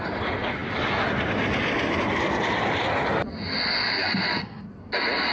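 Aermacchi MB-339 jet trainer with a single turbojet flying past low, a loud rushing jet noise that builds up. About halfway through a high steady whine joins in, and it drops out briefly near the end.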